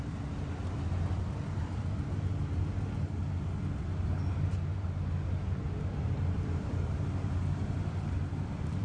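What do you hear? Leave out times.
Ambulance siren wailing.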